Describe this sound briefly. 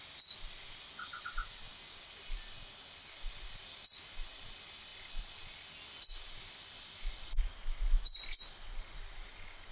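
A bird chirping over and over.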